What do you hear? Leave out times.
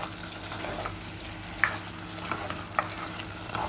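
Mutton curry sizzling in a nonstick pot over a high flame, its water almost cooked off, while a spatula stirs it, with irregular scrapes and knocks of the spatula against the pot.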